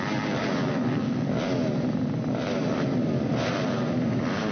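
Several 125cc four-stroke underbone race motorcycles revving on the starting grid, their engines rising and falling in pitch over one another.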